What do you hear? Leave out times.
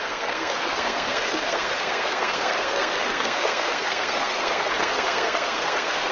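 Shallow mountain stream running over rocks.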